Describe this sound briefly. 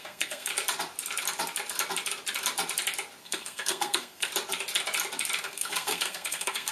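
Typing on a 60% mechanical keyboard with clicky Gateron Green switches and round typewriter-style keycaps.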